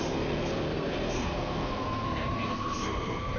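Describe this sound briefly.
Police siren wailing.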